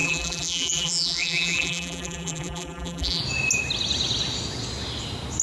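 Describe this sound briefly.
Several wild songbirds singing and calling.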